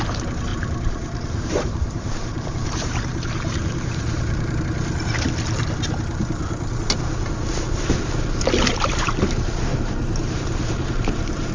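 Small outboard motor running steadily while trolling, with a hooked crappie splashing at the surface beside the boat. Short sharp splashes and knocks come every second or two, thickest about three quarters of the way through.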